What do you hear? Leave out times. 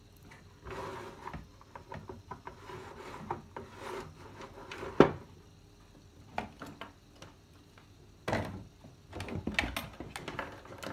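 Hands handling a CRT television's chassis and plastic cabinet on a wooden bench: scattered clicks, knocks and light taps.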